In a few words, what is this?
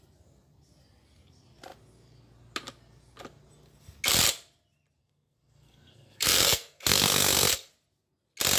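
impact wrench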